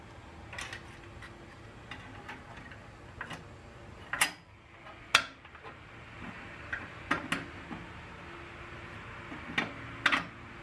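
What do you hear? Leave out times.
Metal parts clicking and clanking against a 47RE transmission case as the front servo and its spring are worked into the servo bore: a scatter of sharp knocks.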